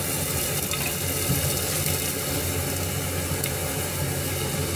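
Chicken ham, tomato and a fried egg sizzling steadily in a frying pan under a glass lid, with a low steady hum underneath.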